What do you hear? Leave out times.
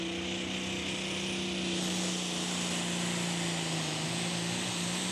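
John Deere Super Farm pulling tractor's turbocharged diesel running at full power down the track.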